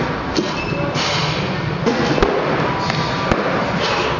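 Heavily loaded barbell with bumper plates clanking during a clean and jerk, over steady gym background noise. There are three sharp clanks, the loudest near the end as the bar comes down toward the platform.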